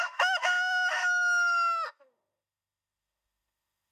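A rooster crowing loudly: a few short, choppy opening notes, then one long held note that cuts off about two seconds in.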